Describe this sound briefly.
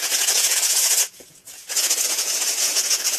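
Sandpaper rubbed by hand over dried putty on cardboard panels, in runs of quick back-and-forth strokes broken by short pauses.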